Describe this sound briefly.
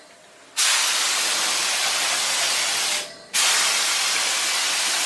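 Gravity-feed paint spray gun hissing as compressed air sprays paint onto car body panels, in three passes with short gaps between them.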